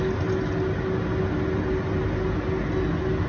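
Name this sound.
pouring liquid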